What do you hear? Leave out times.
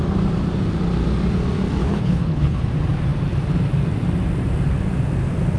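City road traffic heard from a moving bicycle.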